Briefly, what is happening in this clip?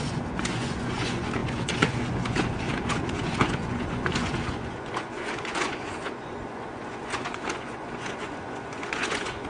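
Large brown-paper yard-waste bag rustling and crinkling as it is handled and fitted over a lawnmower's discharge chute, with many short, irregular crackles of stiff paper.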